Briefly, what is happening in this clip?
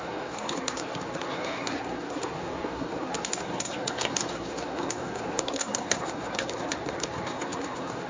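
Irregular light clicks and scratching as a homemade key cut from thin aluminium cat food can lid is rocked back and forth in a Master Lock padlock's keyway under light tension, working the pins to open the lock.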